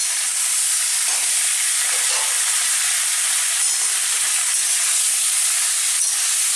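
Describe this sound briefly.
Raw chicken pieces frying in hot mustard oil in a kadai: a loud, steady sizzle, with a couple of faint knocks.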